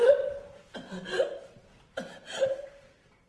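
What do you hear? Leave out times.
A young woman crying out in distress.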